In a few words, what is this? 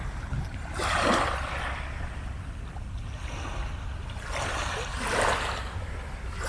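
waves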